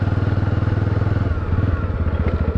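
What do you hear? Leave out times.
Motorcycle engine running steadily while the bike rides along a dirt road, heard from on the bike.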